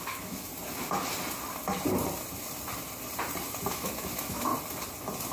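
Spatula stirring and scraping chopped onion in a nonstick wok, with several sharp knocks against the pan over a steady sizzle: onion sautéing on the hob.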